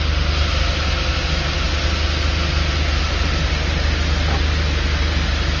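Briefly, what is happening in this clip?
Kia Sorento's engine idling steadily, heard inside the cabin as a constant low hum under an even hiss of air.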